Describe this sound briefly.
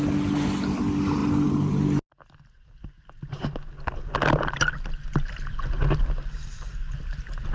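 Underwater sound recorded through a GoPro camera's waterproof housing: muffled rushing water with bubbling, gurgling and scattered sharp clicks and knocks.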